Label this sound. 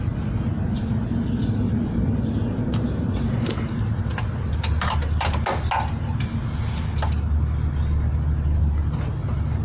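handling noise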